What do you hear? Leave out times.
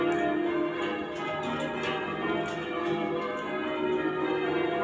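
Change ringing on Bristol Cathedral's ring of eight church bells, a 21 cwt ring tuned to E-flat, heard from the ringing chamber below. The bells strike in an even, unbroken stream of changes.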